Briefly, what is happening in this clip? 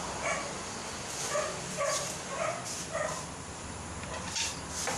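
A small animal yelping in short high calls, about five in a row. Sharp clicks.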